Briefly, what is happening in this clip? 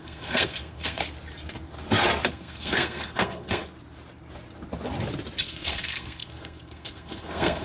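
Irregular scraping and knocking as caked, spoiled corn is cleared by hand from the bottom of a grain dryer. A faint steady hum runs underneath.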